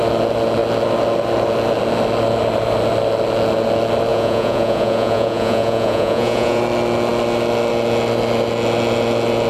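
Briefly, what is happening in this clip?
HobbyZone Super Cub RC plane's electric motor and propeller running steadily, heard from on board with wind rushing over the airframe. The motor's pitch shifts several times.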